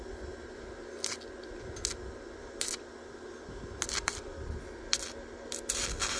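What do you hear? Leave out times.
Electric arc welding on a steel roof frame: irregular sharp pops and crackles over a steady hum.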